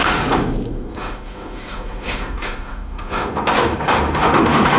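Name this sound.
nut and washer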